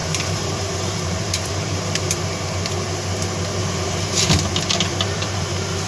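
Enamelled copper magnet wire ticking and scraping against a toroidal transformer's winding as it is threaded through the core and pulled around by hand while rewinding the primary: scattered sharp clicks, with a small cluster about two-thirds of the way through, over a steady low hum.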